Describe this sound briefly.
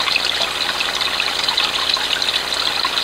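Shallow stream trickling over stones: a steady bubbling with many small splashes.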